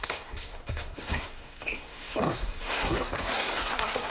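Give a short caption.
Scissors cutting through a paper mailing envelope, with the paper crinkling and rustling as it is cut open and handled.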